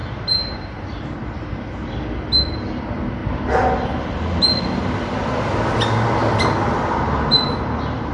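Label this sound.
songbird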